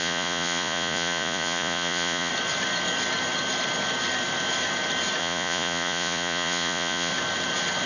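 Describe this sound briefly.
Valley center-pivot irrigation system running, water spraying from its drop nozzles in a steady hiss, with a steady high-pitched tone over it.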